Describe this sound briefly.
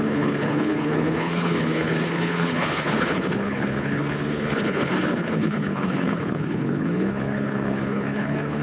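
Snowmobile engine running under way, heard from on board.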